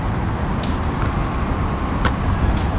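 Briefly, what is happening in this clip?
Steady low rumble of distant city traffic.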